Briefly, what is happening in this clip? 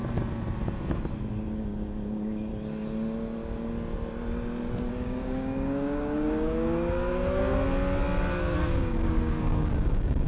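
Motorcycle engine running under way, its pitch climbing slowly as it speeds up and dropping back several times, with a steady rush of wind over the microphone.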